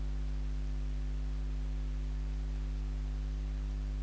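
Steady electrical mains hum: a low buzz with several overtones over a faint hiss, unchanging.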